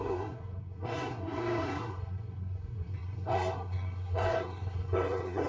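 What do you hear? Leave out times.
Lead CSX diesel locomotive's multi-note air horn sounding for a grade crossing: several long blasts.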